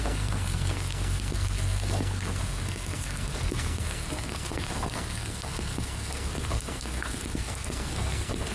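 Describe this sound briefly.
Steady rain, a constant hiss with many scattered individual drops ticking through it.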